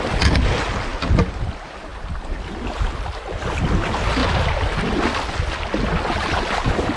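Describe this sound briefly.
Kayak paddled through shallow, fast-moving river current: water rushing past the hull and the paddle blades splashing in with each stroke, with wind buffeting the microphone.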